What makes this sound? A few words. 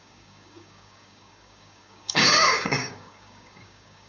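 cough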